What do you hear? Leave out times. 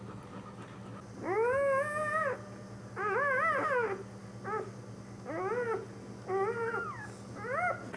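Newborn American Staffordshire Terrier (pit bull) puppies crying in short, high-pitched squeals that rise and fall, in bursts of several cries.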